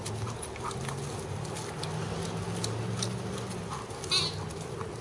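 Dogs at play: a low, broken growl in the first few seconds, with scattered scuffs and rustles of paws over grass and dry leaves. A short high chirp comes about four seconds in.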